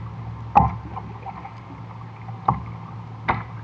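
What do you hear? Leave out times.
Irregular knocks and splashes on a plastic sit-on-top kayak's hull as it drifts, with water lapping and a steady low hum underneath.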